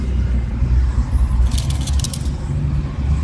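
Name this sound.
cicada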